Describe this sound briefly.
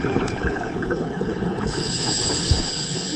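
Scuba regulator breathing underwater, heard inside a camera housing.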